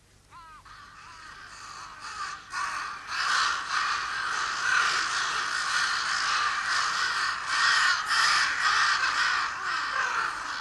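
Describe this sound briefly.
A large flock of crows cawing together.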